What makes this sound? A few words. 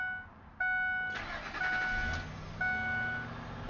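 truck engine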